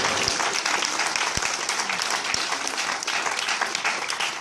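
Audience applauding, a dense patter of many hands clapping at a steady level.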